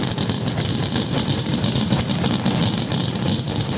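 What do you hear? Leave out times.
Fireworks firing in a dense, continuous barrage: rapid overlapping bangs and crackles that merge into a steady roar.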